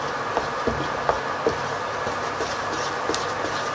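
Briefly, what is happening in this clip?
Wooden spatula stirring and scraping thick, sticky halwa in a nonstick pan, giving soft irregular clicks and scrapes. Under it runs a steady buzzing hum from the induction cooktop.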